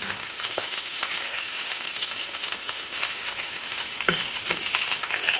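Flour-coated chicken pieces sizzling in hot oil in a nonstick frying pan, with a few light knocks of the spatula against the pan as the fried pieces are lifted out.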